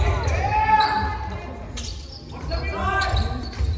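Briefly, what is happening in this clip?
Players and spectators shouting and talking in a large, echoing gym during a volleyball rally, with repeated dull thuds from the ball being played and hitting the hardwood floor.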